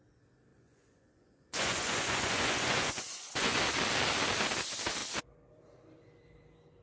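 Pressure cooker whistle venting steam: a loud, even hiss in two bursts of almost two seconds each, starting and stopping abruptly, the sign that the cooker has come up to pressure.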